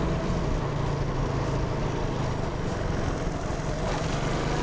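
Honda Super Cub C800's small single-cylinder four-stroke engine running steadily while riding along at road speed, with loud wind rush over the microphone.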